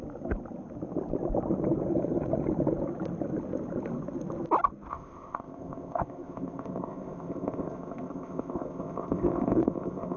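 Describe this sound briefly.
Muffled underwater gurgling and rushing of a scuba diver's breathing bubbles, picked up underwater by the camera, swelling and fading in slow cycles.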